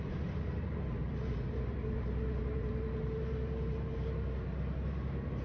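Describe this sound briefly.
Scania L113 bus's rear-mounted 11-litre six-cylinder diesel heard from inside the saloon, working under load as the bus gets under way and drives on, with a faint gliding whine.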